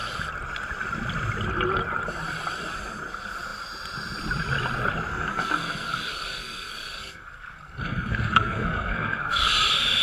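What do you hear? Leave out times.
Scuba regulator breathing heard underwater.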